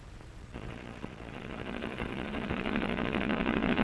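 Typewriter typing in a rapid, continuous clatter that starts suddenly just under a second in and grows steadily louder, heard over the hiss and hum of an old film soundtrack.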